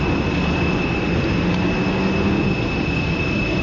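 Steady airliner turbine noise on an airport apron: a dense low rumble under a constant high-pitched whine. A couple of faint clicks come about one and a half seconds in.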